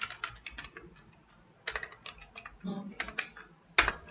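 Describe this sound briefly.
Computer keyboard typing in short bursts of quick keystrokes with pauses between them. A couple of keys are struck noticeably harder than the rest.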